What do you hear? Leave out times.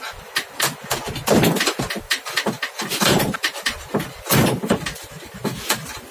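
Wood chisel paring a hardwood saw-handle blank by hand: irregular short cuts and scrapes of steel on wood, a few much sharper than the rest.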